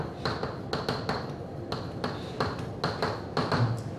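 Chalk writing on a blackboard: a quick, irregular run of sharp taps, several a second, as each stroke hits the board.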